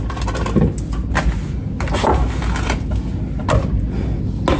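About five light, sharp taps and clicks from a utensil and paper plate being handled over a plastic mixing bowl as softened butter is scraped in.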